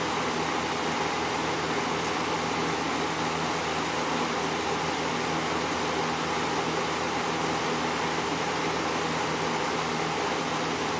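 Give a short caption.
1979 Kmart 20-inch box fan, model K-223, running steadily after repair: an even rush of moving air over a steady low motor hum, with no rattles or knocks.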